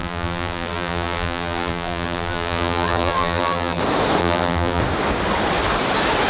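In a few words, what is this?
ocean waves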